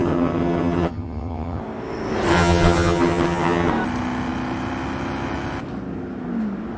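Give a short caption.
Film soundtrack of a Ford GT40 race car.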